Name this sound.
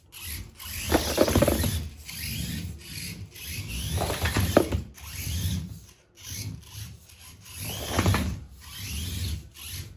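RC truck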